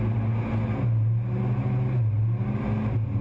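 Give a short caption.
Pickup truck engine running loud and close while the truck wades through swamp water and mud.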